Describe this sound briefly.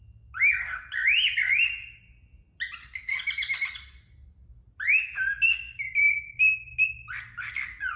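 Male cockatiel singing.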